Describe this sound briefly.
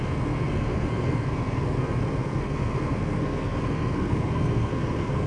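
Fire apparatus running steadily with a low rumble and a constant whine.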